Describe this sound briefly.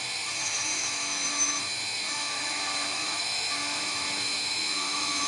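CNC milling machine cutting a metal part with an end mill, its spindle driven by a three-phase motor on a variable-frequency drive through a toothed timing belt.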